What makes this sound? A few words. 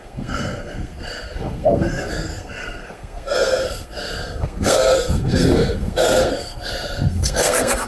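breathing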